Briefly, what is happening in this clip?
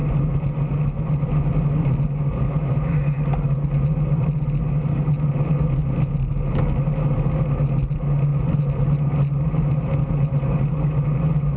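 Steady wind rush and road noise on a bicycle-mounted camera's microphone while riding at speed, with a strong low rumble throughout.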